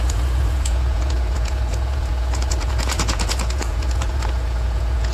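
Plastic wheat-flour bag crinkling and rustling as the flour is poured out into a plastic bowl, with a thick cluster of crackles about three seconds in. A steady low hum runs underneath.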